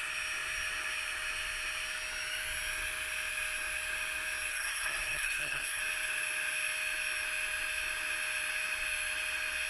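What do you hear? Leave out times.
Flextail Max Pump2 Pro rechargeable electric air pump running steadily, its small motor giving a continuous whirring tone as it inflates a swim ring.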